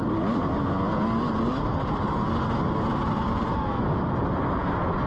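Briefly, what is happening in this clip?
2017 KTM EXC 300's two-stroke single-cylinder engine revving up and down as the bike is ridden hard, the pitch climbing and falling with the throttle.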